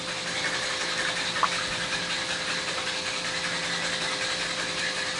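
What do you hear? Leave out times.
A few light clinks as glass sample bottles of acid and oil are picked up.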